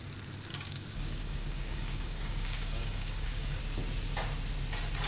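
Beef fillet searing in oil in a hot frying pan: a steady sizzle that grows louder about a second in and then holds.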